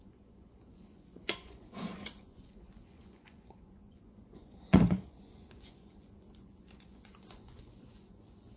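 A metal fork clicks sharply against a china plate, with a brief scrape just after. About four and a half seconds in comes a louder dull thump, then faint paper rustling as the pages of a ring-binder folder are turned.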